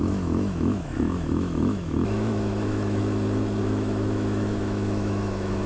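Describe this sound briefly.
Quad (ATV) engine running under the rider.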